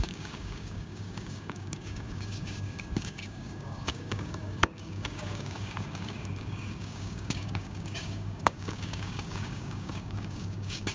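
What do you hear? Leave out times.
Dry mud-floor chunks crushed and crumbled in the hand, giving irregular crunching and crackling with a couple of sharper snaps as pieces break, over a low steady hum.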